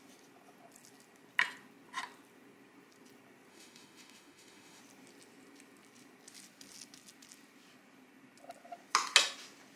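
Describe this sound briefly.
A spatula scraping and knocking against a pan and a ceramic bowl as fried rice is scooped into the bowl.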